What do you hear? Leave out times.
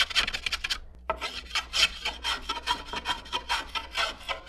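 A hand woodworking tool rasping and shaving across a laminated wooden kayak paddle blade in many quick, short strokes.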